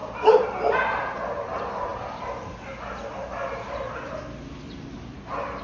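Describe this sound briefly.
Dogs barking.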